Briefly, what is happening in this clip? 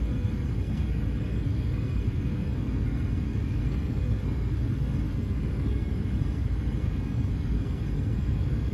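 Steady cabin roar of a Boeing 737-900ER in flight, heard from a window seat beside the wing: CFM56-7B jet engine and airflow noise, deep and even, with a faint steady whine above it.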